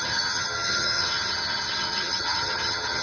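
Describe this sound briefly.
Handheld angle grinder grinding into the metal shell of a small compressor.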